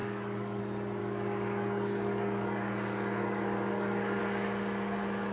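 Powered paraglider's engine droning steadily at a constant pitch. A bird gives a short whistle that falls and then levels off, twice, about three seconds apart.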